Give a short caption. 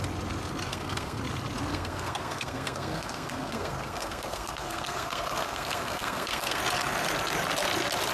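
O gauge model goods train rolling on garden track: the metal wheels of the wagons make a dense run of fine clicks and rattles over the rails, building up as the train comes closer.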